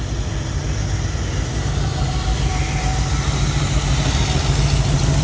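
1932 Ford roadster hot rod's engine running as the car rolls slowly past, a steady low drone that gets louder near the end as it comes close.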